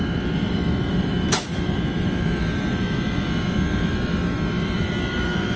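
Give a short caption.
Bombardier ALP-45DP locomotive standing at the platform, its cooling fans and electrical equipment giving a steady whining hum with several steady tones.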